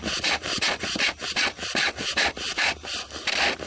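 Threaded plastic sewer cleanout plug being screwed in by hand, its threads rasping in short repeated strokes, about two to three a second.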